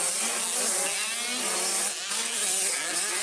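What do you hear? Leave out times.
Several 65cc two-stroke mini motocross bikes racing, their engines buzzing at high revs and rising and falling in pitch as the riders work the throttle.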